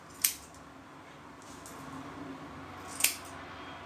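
Metal scissors snipping through thick beard hair: two sharp snips, one about half a second in and one near the end.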